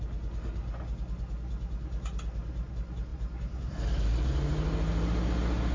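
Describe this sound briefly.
1961 Willys pickup engine idling with a steady low chug.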